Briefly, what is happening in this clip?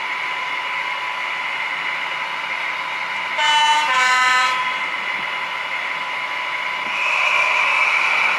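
Model-railway sound decoder playing a Class 43 HST power car's diesel engine through the model's small speaker.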